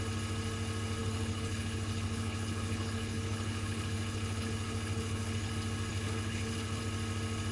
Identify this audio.
Sound effects > Other mechanisms, engines, machines
Refrigerator. technical noise
Recorded that sound by myself with Recorder H1 Essential
Ambient, Refrigerator, Room, technical